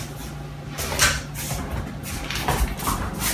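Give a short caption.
A Presa Canario and a Doberman puppy play-wrestling on a hard floor: irregular scuffling and scrabbling.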